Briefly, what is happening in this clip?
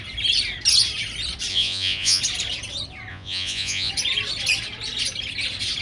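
Many small birds chirping and twittering in a dense, continuous chorus, over a low steady rumble.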